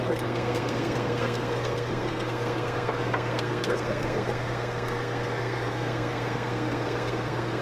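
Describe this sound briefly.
Chocolate enrobing machine running steadily.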